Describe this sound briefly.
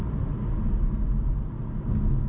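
Hyundai Kona Hybrid driving on city roads: a steady low road and tyre rumble.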